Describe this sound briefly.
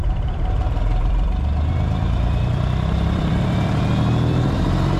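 Brockway 260 truck's diesel engine, heard from inside the cab, pulling away and working up through the gears. The engine note climbs with each gear.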